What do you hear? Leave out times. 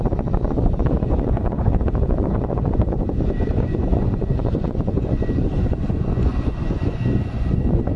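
Airbus A320 jet engines running at low thrust as the airliner taxis, a steady rushing noise with a thin high whine.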